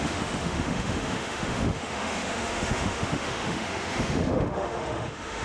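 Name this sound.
wind noise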